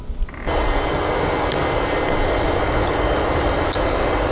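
Tabletop nail dust collector fan switching on less than a second in, then running steadily at its lowest setting with an even hiss. A few sharp clicks sound over it, the loudest a little before the end.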